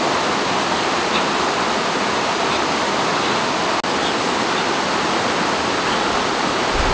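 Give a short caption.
Steady rush of water pouring over a small rocky cascade into a pool.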